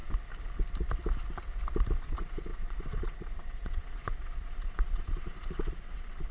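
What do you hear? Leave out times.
Mountain bike riding over a gravel track, heard through a camera microphone that shakes with the bike.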